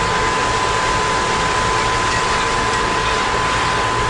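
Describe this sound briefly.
Hot frying oil sizzling steadily in a skillet as flour is worked into it for a gravy roux.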